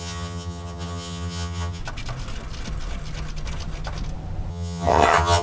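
Handling noise: work-gloved hands rubbing, tapping and scraping against a steel cross member while a paint marker marks hole positions, a string of small irregular scratches and taps over a faint steady hum. A louder brushing scrape comes near the end.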